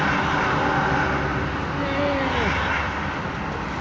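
Steady engine and road noise inside a motorhome's cab while driving in highway traffic. A faint tone slides down in pitch a little after two seconds in.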